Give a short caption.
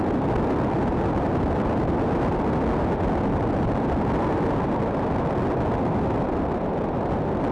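Motorcycle cruising at steady highway speed: a loud, steady rush of wind noise on the bike-mounted microphone, with the engine's drone underneath and no change in pace.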